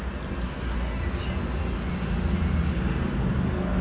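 A steady low rumble with a faint even hiss over it.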